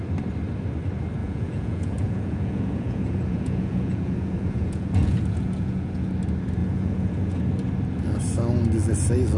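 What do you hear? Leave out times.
Engine hum and road rumble inside a coach bus cruising on a busy expressway.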